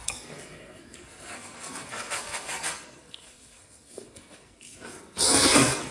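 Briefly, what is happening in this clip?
Chopsticks knocking and clinking against plates and bowls.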